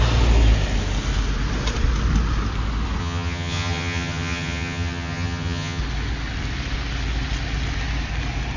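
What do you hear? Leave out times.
Cars passing on a rain-wet street with tyres hissing, over a steady background of traffic and rain.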